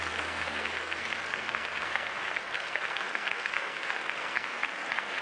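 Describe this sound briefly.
Concert hall audience applauding steadily.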